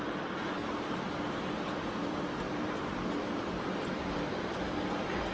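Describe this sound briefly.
Steady rumble and hiss of a vehicle driving on the road, with a faint low engine hum.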